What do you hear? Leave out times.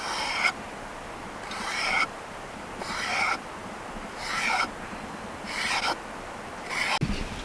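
Kitchen knife slicing through a stack of ham slices on a wooden cutting board.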